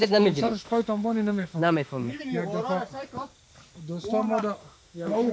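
A man speaking Dari in short phrases, with two brief pauses, and some breathy hiss mixed in.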